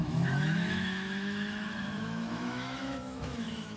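Drag cars launching hard off the start line: the engine note climbs steeply under full throttle over a high tyre squeal, then drops for a gear change about three seconds in.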